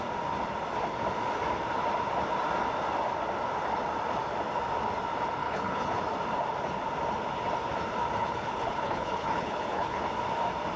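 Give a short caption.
MLW diesel locomotives hauling a container freight train pass close by with their engines running.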